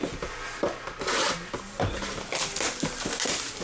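Cardboard trading-card boxes and cards being handled and set down on a table: a run of irregular knocks and taps mixed with short rustles and scrapes, the sharpest taps about a second in and three more close together near the end.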